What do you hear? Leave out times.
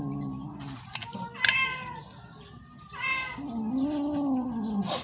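A black-and-white mother cat meowing several times in long, drawn-out, low calls that rise and fall in pitch as she is stroked, with a few sharp clicks between the calls. She is just back from surgery and sensitive to handling.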